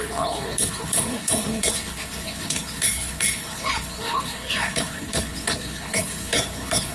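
Blacksmith's hand hammer striking red-hot iron on an anvil. About a dozen sharp blows come in short runs of two to four, roughly three a second, each with a brief metallic ring.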